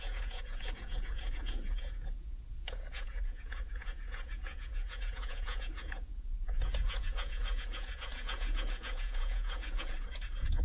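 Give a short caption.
Alcohol wipe rubbing back and forth over the keycaps of an HHKB Professional 2 keyboard in long strokes, with two short pauses.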